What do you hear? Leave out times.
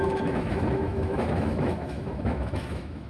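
Vintage electric works tram (a rail scrubber car) rolling slowly over curved depot track: wheels clicking over rail joints and points.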